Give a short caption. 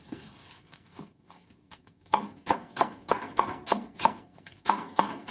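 Kitchen knife chopping food on a cutting board: a few light cuts.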